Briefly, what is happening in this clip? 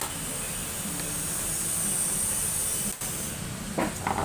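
Plastic bottom cover of a laptop being pressed back onto the case, its clips snapping into place.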